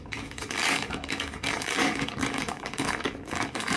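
Thin clear plastic bag crinkling as it is handled with a small toy piece inside, with irregular crackles and the sharpest ones about one second and two seconds in.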